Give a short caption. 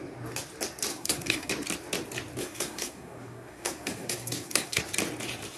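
A rainbow lorikeet's claws tapping on a plastic-covered tabletop as it hops and bounces around.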